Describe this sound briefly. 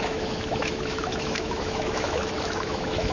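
Small waves lapping and trickling among shoreline rocks.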